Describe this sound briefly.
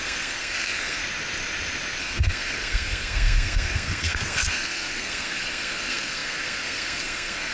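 River rapids: whitewater rushing over rocks, a steady hiss heard from a kayak in the current.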